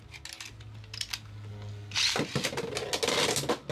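Beyblade X spinning tops (Dranzer Spiral 4-60F and Dransword 3-60N) in a plastic stadium. The first part is quiet with a low hum and a few clicks. About two seconds in a loud launch begins, then rapid plastic clicking and clattering as the tops hit each other and the stadium walls.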